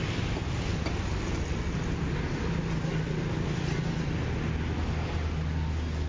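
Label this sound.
truck engine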